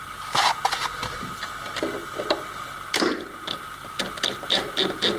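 Cordless DeWalt drill driving screws into plywood in short bursts, ending in a run of quick pulses about four a second, mixed with knocks and clicks of wood being handled; the loudest is a sharp knock about halfway through.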